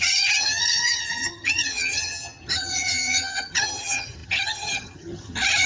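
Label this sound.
otter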